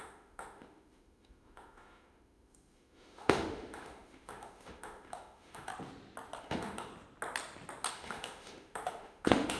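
Table tennis ball bounced a few times before the serve, then a rally: the ball clicking off the bats and the table in quick succession. A louder knock comes about three and a half seconds in and another near the end.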